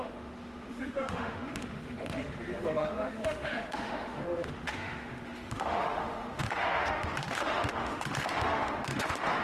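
Basketball bouncing sharply and repeatedly on a hardwood court, over the chatter of a small crowd in a large gym. About five and a half seconds in, the crowd noise swells and the bounces come thicker.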